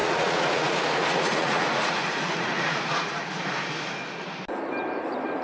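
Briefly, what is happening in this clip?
Loaded freight wagons rolling past on the rails, a dense rumble and clatter of wheels that fades as the last wagons pass.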